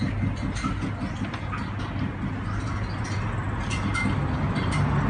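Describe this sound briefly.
A motor vehicle passing close by on the road.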